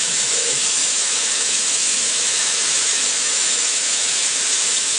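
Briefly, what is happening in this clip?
Dyson Airwrap hair styler with its long curling barrel, blowing hot air on high heat and high fan: a steady rush of air with a thin high whine through it.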